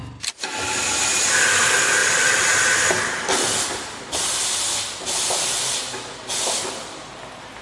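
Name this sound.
motorcycle engine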